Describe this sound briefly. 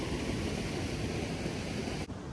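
The Triberg waterfalls, the Gutach river cascading down rock steps, giving a loud, steady rush of falling water.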